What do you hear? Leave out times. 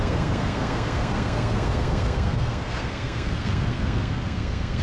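Steady rushing noise of wind buffeting the microphone over the low rumble of a truck driving a bumpy dirt road, with a few faint ticks.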